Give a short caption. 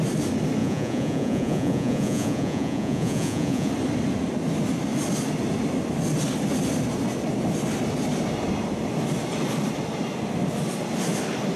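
Container freight train hauled by an EH500 electric locomotive passing close by at speed.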